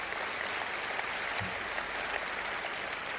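A large audience applauding, a steady even clapping that eases off slightly just before the end.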